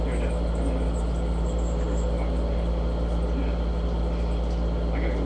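A steady low hum with a faint background hiss. A few faint short sounds come and go in the middle range.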